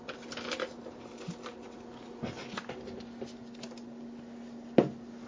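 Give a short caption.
Light handling sounds of paper and a sticky-note pad.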